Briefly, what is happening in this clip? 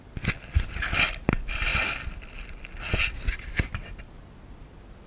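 Dog chewing a bone: sharp cracks and crunching.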